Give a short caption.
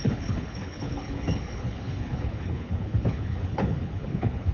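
Heritage railway carriage rolling slowly over points and rail joints.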